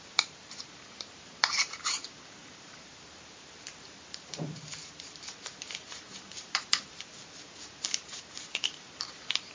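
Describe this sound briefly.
Small metal spatula scraping and chipping pressed powder makeup out of a plastic compact pan: irregular sharp scratchy clicks in clusters.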